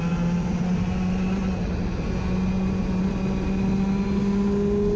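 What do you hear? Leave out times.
Go-kart engine running flat out, heard from the kart's onboard camera.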